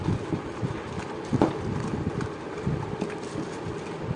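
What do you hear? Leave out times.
Eggplant chunks tossed and rubbed by hand in a bowl, giving irregular soft knocks and clacks against the bowl, over a steady fan-like hum.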